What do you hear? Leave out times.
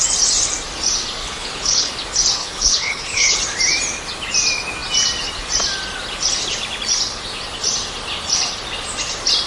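Small birds chirping and singing: many short, high notes in quick runs, with a few gliding whistles, over a steady outdoor background hiss.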